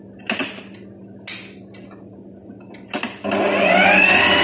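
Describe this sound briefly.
A few sharp clicks and knocks.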